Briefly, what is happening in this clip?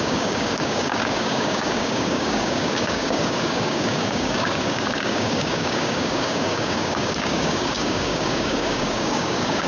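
Shallow stream running steadily over stones, with scattered small clicks.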